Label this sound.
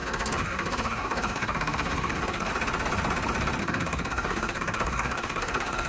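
tractor engine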